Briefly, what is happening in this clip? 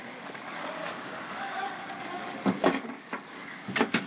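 Ice hockey practice on the rink: skate blades scraping and carving across the ice.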